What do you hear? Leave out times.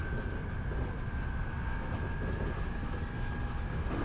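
Nankai electric train running at speed, heard from behind the driver's cab.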